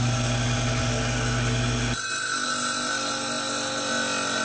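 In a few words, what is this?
trim saw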